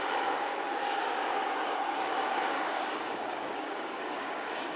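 Turbine engine and rotor of a large model BO-105 helicopter in flight: a steady whine over rotor noise, dropping slightly in level after the middle.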